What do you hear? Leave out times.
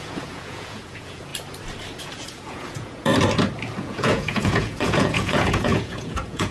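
Screwdriver driving motherboard screws into the steel chassis of a Dell Optiplex small-form-factor PC: irregular clusters of small metal clicks, scrapes and clatter with short pauses between them.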